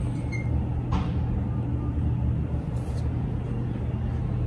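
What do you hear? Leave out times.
Steady low rumble of background noise, with a couple of faint clicks.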